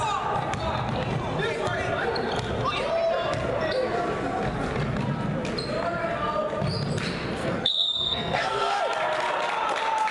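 A basketball being dribbled on a hardwood gym floor, with players' and spectators' voices echoing in the hall throughout. About two-thirds of the way through, the sound drops out briefly and a short high tone sounds.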